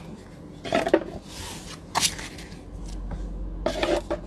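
Pokémon trading cards and their plastic packaging being handled by hand: scattered soft clicks and rubs, with a foil booster pack crinkling near the end.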